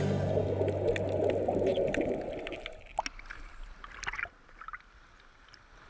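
Muffled underwater rushing and bubbling heard through an action camera's waterproof housing during a scuba diver's ascent. About two and a half seconds in, the camera breaks the surface and the sound turns thinner: water splashing and slapping against the housing, with a few sharp knocks.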